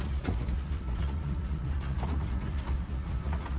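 Log flume boat riding up the lift conveyor: a steady low rumble with irregular clicking and clattering from the lift mechanism, and one louder clack near the end.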